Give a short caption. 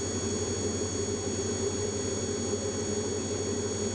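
Light aircraft's piston engine and propeller droning steadily, heard inside the cockpit in flight.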